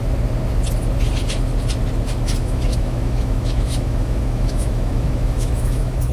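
Metal fork tines pressing and scraping into pastry dough on parchment paper, crimping the edges of a homemade pop tart: a string of short, light scratches over a steady low hum.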